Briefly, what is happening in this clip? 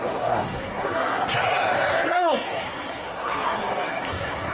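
A basketball being dribbled on a gym court amid many overlapping crowd voices and shouts, echoing in a large gymnasium.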